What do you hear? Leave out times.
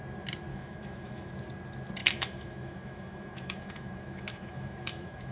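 Small plastic clicks and taps from handling an opened air-conditioner remote's casing and rubber keypad, scattered through.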